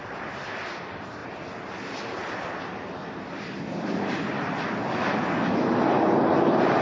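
Twin jet engines of a reproduction Messerschmitt Me 262 running at high power as it rolls down the runway. The rushing jet noise grows steadily louder, rising further about three and a half seconds in.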